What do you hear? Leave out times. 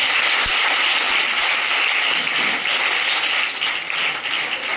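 Audience clapping.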